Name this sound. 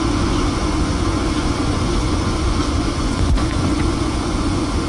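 wind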